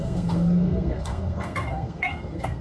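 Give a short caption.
Small enamelled metal teapots and their lids clinking as they are handled on a stove.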